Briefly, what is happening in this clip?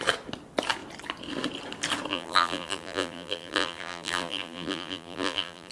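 Close-miked chewing and biting of spicy green papaya salad: wet crunching with many small crisp clicks.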